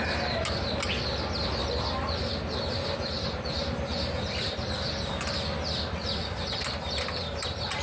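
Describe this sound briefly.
A few sharp metal clicks.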